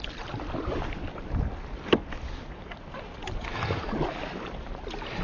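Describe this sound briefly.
Sea kayak paddle strokes: the blades dipping and pulling through the water on alternate sides, with water splashing along the hull in irregular surges.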